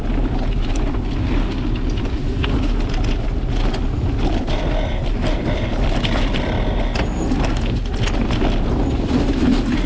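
Mountain bike riding along a dirt trail: steady low wind rumble on the action camera's microphone, with tyre noise on dirt and leaves and frequent rattles and clicks from the bike over the bumps.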